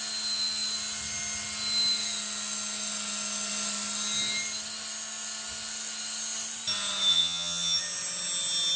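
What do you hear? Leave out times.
Angle grinder with a wire brush wheel running against a rusty steel dagger blade, scrubbing off the rust.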